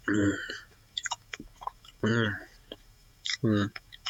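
A man's mouth sounds: soft clicks and smacks of chewing, broken by three short murmured vocal sounds, the first about a quarter-second in, the second past the middle and the third near the end.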